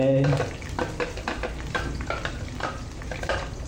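Blended spice paste sizzling in hot oil in a frying pan, with a spatula scraping and tapping as the paste is pushed out of the blender jug, a few sharp clicks a second that stop about a second before the end.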